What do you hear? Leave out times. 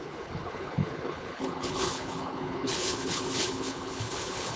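Thin plastic bag crinkling and rustling in repeated bursts as fruit is handled, with a few soft thuds and a steady low hum underneath.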